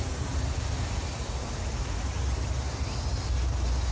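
Steady outdoor background noise: an even hiss over a low rumble, with no distinct sounds standing out.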